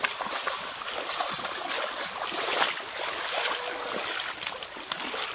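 Splashing and sloshing of feet wading through a shallow stream, an uneven run of short splashes over rushing water noise.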